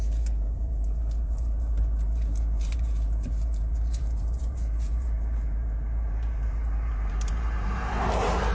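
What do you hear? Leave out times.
Car engine idling, heard from inside the cabin as a steady low rumble, with scattered clicks and knocks from inside the car.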